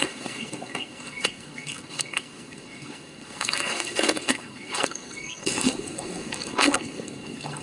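Hands splashing and sloshing in shallow pond water while picking river snails off the muddy bottom, with small clicks of snail shells. A single sharp clack about six and a half seconds in is the loudest sound.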